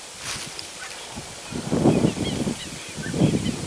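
Wind buffeting the microphone in irregular low rumbling gusts from about two seconds in, with a few faint, high bird chirps.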